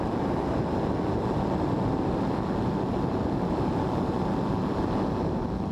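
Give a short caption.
Powered hang glider (ultralight trike) engine and propeller running steadily in flight, heard under heavy wind rushing over the microphone.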